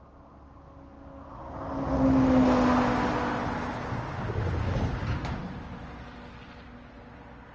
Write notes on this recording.
Train tracks crisscross the landscape around the mine. Here a new road (not on the satellite images, which are 3 years out of date) allow vehicles to pass over them without slowing too much.